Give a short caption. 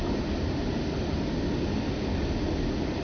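Train running at speed, heard from inside the locomotive cab: a steady low rumble with a constant hum.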